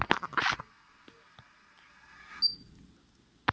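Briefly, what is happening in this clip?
Handling noise as a USB flash drive is worked into the rear USB port on the metal chassis of a car stereo head unit.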